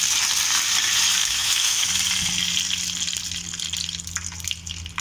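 Fresh curry leaves sizzling and spluttering in hot oil in a small aluminium tempering pan: a loud hiss that starts all at once, then slowly fades into scattered crackles and pops.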